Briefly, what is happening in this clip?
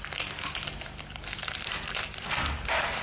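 Plastic candy wrapper crinkling with irregular small clicks as it is snipped open with scissors and the gummy is pulled out.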